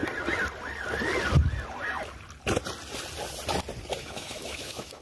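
Water splashing and sloshing as a hooked snakehead thrashes at the surface during the fight. A wavering high tone runs through the first half, and a few sharp clicks come later.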